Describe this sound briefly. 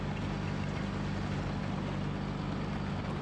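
John Deere 420 garden tractor's engine running steadily while the tractor pushes snow with its front plow blade.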